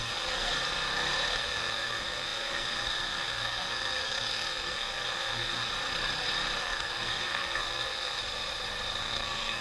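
ATV engine running, heard as a faint, steady drone with a high whine that barely changes.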